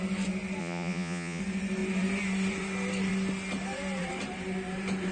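Concrete-pouring machinery running with a steady drone and a constant low hum, with faint voices now and then.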